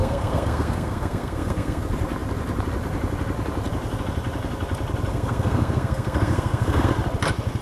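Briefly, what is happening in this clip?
Motorcycle engine running steadily while riding.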